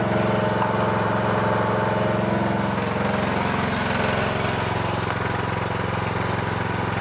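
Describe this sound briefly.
Briggs & Stratton 15.5 engine of a 2007 Husqvarna lawn tractor running steadily just after a cold start, its first run since sitting all winter.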